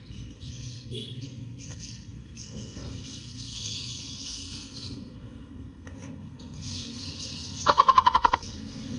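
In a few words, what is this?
bird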